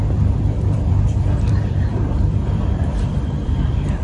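A steady low background rumble, with a few faint light clicks of small plastic toy ice cream cones handled between the fingers.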